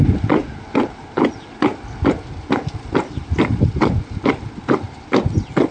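A steady train of sharp knocks, a little over two a second, evenly spaced like a marching beat.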